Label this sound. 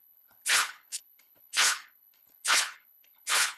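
air stapler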